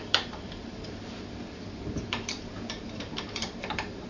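Small sharp metallic clicks and taps of a hex key and hand tool against a cast-aluminium lathe bracket: one louder click about a third of a second in, then a quicker run of light ticks in the second half.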